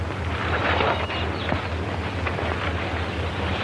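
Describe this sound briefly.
Leaves and undergrowth rustling as people push through dense jungle foliage, heard over the steady hiss and low hum of an old film soundtrack.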